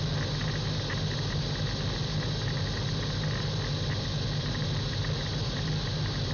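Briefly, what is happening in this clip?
Microlight aircraft's engine and propeller running steadily at constant power, loud and unchanging, with a steady high hiss over it.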